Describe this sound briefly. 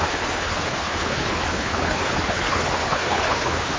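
Steady sea ambience: waves washing against a rocky shore, with a low steady rumble underneath.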